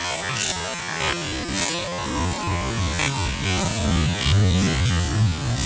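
A hooked giant snakehead thrashing at the water surface, several short splashes about a second apart, over a low steady hum.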